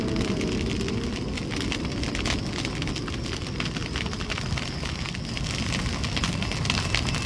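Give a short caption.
Outdoor ambience picked up by a phone microphone while walking: crackling wind and handling noise with many small clicks.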